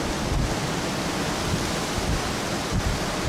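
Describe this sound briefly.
Steady outdoor hiss of wind, with a few low thumps of gusts buffeting the microphone.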